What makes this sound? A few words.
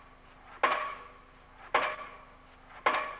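pile driver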